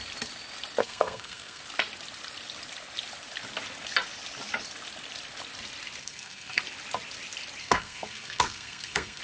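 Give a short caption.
Machete cutting and trimming thin bamboo strips against a log: irregular sharp cracks and taps of the blade biting into the bamboo, over a steady background hiss.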